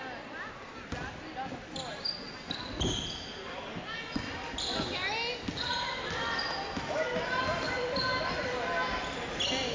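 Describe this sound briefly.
Basketball game on a gym's hardwood court: the ball bouncing, sneakers squeaking, and players and spectators calling out, all echoing in the hall.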